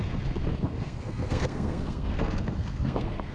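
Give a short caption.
Heavy wind buffeting on a camera microphone while a mountain bike is ridden down a dirt trail, with scattered knocks and clicks throughout.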